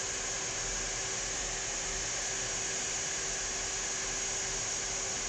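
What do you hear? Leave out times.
Steady jet engine and rushing-air noise inside the cockpit of a Blue Angels F/A-18 Hornet in flight: a loud, even hiss with a steady hum underneath.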